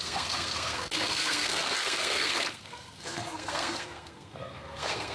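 Water poured from a plastic dipper into a large aluminium cooking pot, splashing and gushing. The loudest pour begins suddenly about a second in and lasts about a second and a half.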